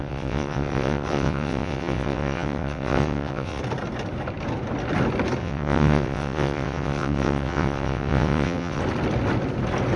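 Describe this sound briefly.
Vehicle driving on a rough dirt road, heard from inside: a steady engine hum under constant rattling, with frequent knocks and jolts from the bumpy track and gravel under the tyres.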